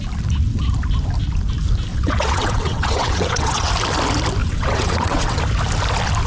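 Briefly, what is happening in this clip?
Shallow floodwater running and trickling through grass and spilling over the edge of a flooded street, over a steady low rumble.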